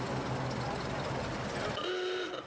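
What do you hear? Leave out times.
Classic cars' engines running as they crawl past at parade speed, a steady low drone.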